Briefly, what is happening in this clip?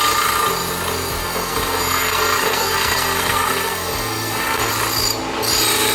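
Bench grinder's spinning wire wheel scouring rust and mill scale off a flat steel plate pressed against it, a continuous scratching hiss.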